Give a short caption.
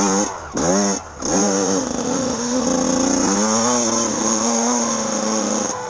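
Yamaha enduro dirt bike's engine being ridden hard, revving up and down again and again, with short drops in sound as the throttle is rolled off.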